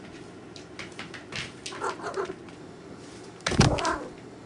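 A cat scrambling about on a hallway floor with a short meow about two seconds in, then a loud thump near the end.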